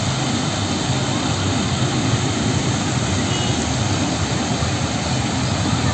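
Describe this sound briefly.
Steady rushing and splashing of park fountain jets spraying into a pool.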